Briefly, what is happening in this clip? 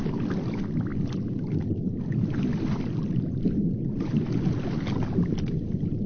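Underwater ambience: a continuous low rush of moving water that swells and falls unevenly.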